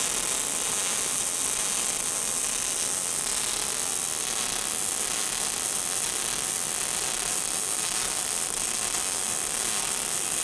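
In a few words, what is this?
MIG welder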